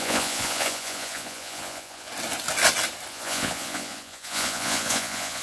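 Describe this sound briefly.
Dry fan-palm fronds crackling and rustling as they are handled and dragged, in long stretches broken by two abrupt breaks.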